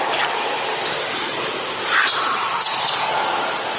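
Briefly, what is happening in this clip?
Steady high-pitched chorus of insects in forest.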